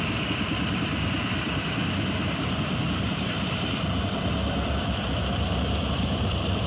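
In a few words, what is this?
combine harvester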